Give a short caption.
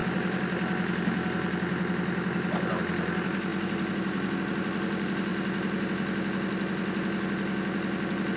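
Farm tractor engine running steadily as its front-end loader works.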